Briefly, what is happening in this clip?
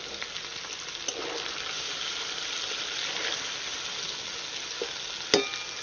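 Lote fish (Bombay duck) frying in oil in a metal wok with a steady sizzle, the fish's own water already cooked off, while a metal spatula stirs and turns the pieces with light scraping ticks.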